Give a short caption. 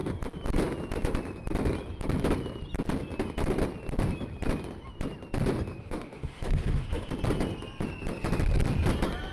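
Fireworks barrage at close range.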